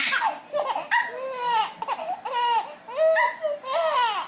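Baby laughing in a run of short, high-pitched laughs, each rising and falling in pitch.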